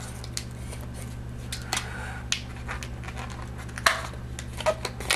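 Hands tying knots in the ends of a black latex modelling balloon: scattered light clicks and rubs of the latex, with a brief faint squeak about one and a half seconds in, over a steady low hum.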